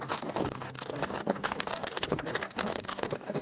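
Thin plastic packaging bags crinkling and rustling in the hands as small brushless drone motors are unwrapped: a dense, irregular run of crackles.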